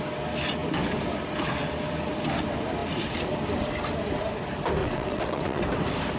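Concrete mixer engine running steadily, with a few sharp metal clanks, the loudest about four and a half seconds in, as wet concrete is handled.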